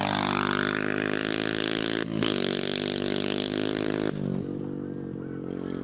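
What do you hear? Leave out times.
125cc dirt bike engine being ridden hard around a field track, revving up and down as the rider works through the gears.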